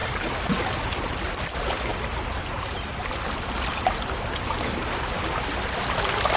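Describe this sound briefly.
Steady sound of moving water, a continuous splashing haze with three louder surges spread through it.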